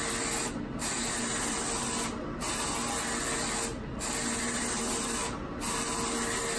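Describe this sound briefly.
Roland FJ-50 wide-format inkjet printer printing.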